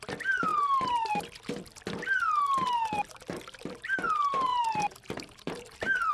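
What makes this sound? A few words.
whistled call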